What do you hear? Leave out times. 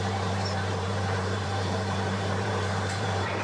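Truck-mounted borewell drilling rig running steadily: a constant engine drone with a dense rush of air and water blowing out of the bore.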